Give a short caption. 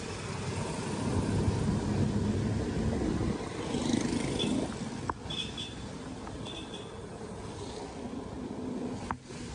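Motorcycle running along a wet road amid tricycle and car traffic.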